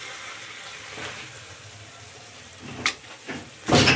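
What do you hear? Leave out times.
Wooden spoon scooping thick carrot halwa out of a kadhai and onto a plate.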